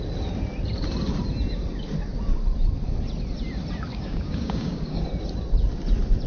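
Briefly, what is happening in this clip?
Wind rumbling on the microphone, with birds chirping now and then and a few light clicks.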